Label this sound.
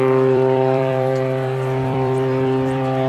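ship horn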